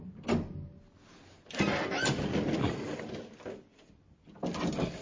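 A latch clicks, then the collapsible metal scissor gate of an old Keighley gated lift car is slid open with a long rattle, followed by more clatter of the gate near the end.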